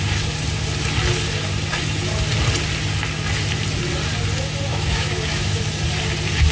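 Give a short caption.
A spatula stirring dry-fried skipjack tuna and spring onions in a pan, with soft intermittent scrapes over a steady faint sizzle from the pan just taken off the flame.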